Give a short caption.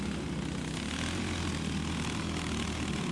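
Racing ATV engines revving up and down again and again, the pitch rising and falling with the throttle.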